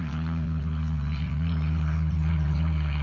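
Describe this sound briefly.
Propeller plane flying overhead.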